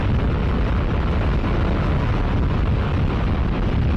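Loud, steady wind roar on the microphone of a motorcycle ridden at highway speed, about 110 km/h.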